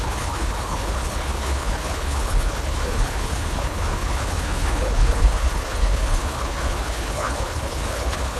Foley, Street, Late Evening, Crickets, Dog
Ambience, Atmosphere, Barking, Crickets, Dog, Evening, Street, Village